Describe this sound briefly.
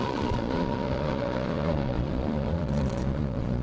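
Aer Lingus Airbus A320 jet airliner on landing approach passing low overhead.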